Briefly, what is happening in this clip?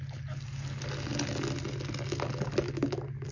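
Soaked sponges squeezed in rubber-gloved hands over a sink of soapy solution: wet squelching and crackling foam, with liquid streaming back into the foamy water.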